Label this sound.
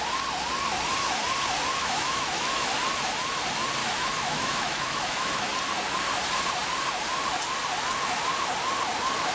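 siren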